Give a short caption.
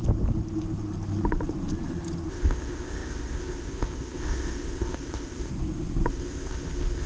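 Bicycle ride heard from a handlebar-mounted GoPro HERO Session: a steady low rumble of tyres on asphalt and wind on the camera, with scattered clicks and rattles from bumps.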